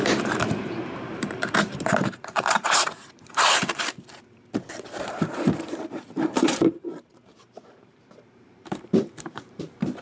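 Cardboard shipping box being opened by hand: irregular scrapes, rustles and tearing of cardboard and packing tape as the flaps are pulled open and the boxes inside slid out, with a short lull a little past the middle.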